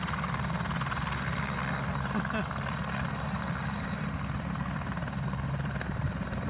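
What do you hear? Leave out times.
Airbus Helicopters AS 355 Écureuil 2 twin-turbine helicopter flying low, a steady drone of main rotor and turbines.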